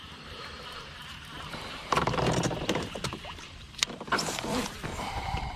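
Handling noise in a plastic fishing kayak: a burst of clattering and rustling starting about two seconds in, then a few scattered sharp clicks and knocks as rod, reel and gear are moved around.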